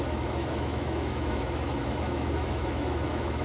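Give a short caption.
Shaving brush working soft soap lather onto a face, faint bristly strokes over a steady low hum of room noise.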